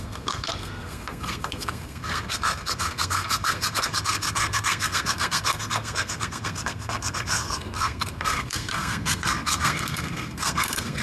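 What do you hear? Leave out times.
Gasket scraper scraping old glue off the truck's power divider input housing around the seal bore, in many quick short strokes, with a few sharp metallic clicks.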